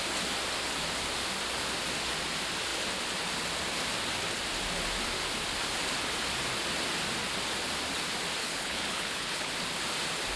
erkrath, neandertal, talstr, düssel unter brücke
lebhafter, eingegrenzter düsselfluss unter betonstrassenbrücke
soundmap nrw:
social ambiences/ listen to the people - in & outdoor nearfield recordings
neanderthal, talstrasse, brücke